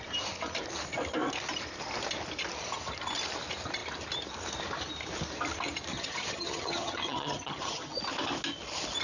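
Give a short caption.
Metal clanking and rattling of a Percheron team's harness and the horse-drawn spring tooth harrow rig as the team is driven past, in many irregular clicks and clanks.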